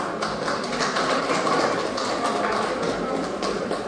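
Audience clapping, with individual claps heard distinctly rather than blending into a dense roar.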